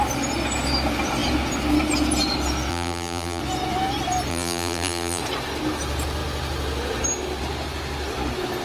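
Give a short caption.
Heavy diesel earthmoving machinery running steadily, a low engine drone with scattered short metallic clanks and squeaks over it.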